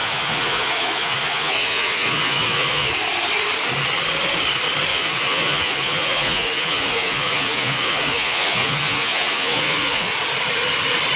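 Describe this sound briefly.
Electric angle grinder with a sanding pad running and sanding a curved wood strip.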